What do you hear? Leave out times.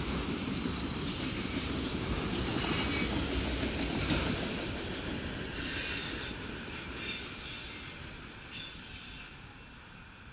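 Freight train of autorack cars rolling past.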